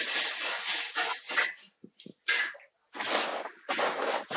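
Hand tool scraping across a kitchen platform slab in a run of strokes, then, about three seconds in, a cement sack rustling as it is lifted.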